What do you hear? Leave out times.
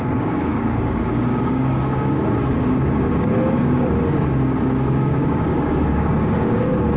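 Mercedes-Benz Citaro O530G articulated city bus running with a steady engine hum.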